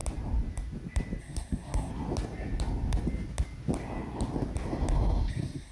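Sharp, light taps on a phone's touchscreen, about two a second at an uneven pace, with faint handling rumble from the phone.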